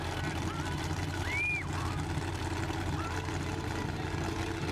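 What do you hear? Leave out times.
Jeep Cherokee engine idling with a low rumble.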